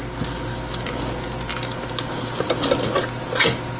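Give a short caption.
Scattered small metallic clicks and taps as a steel cotter pin is worked and bent into place on the governor fork's pivot shaft inside the governor housing.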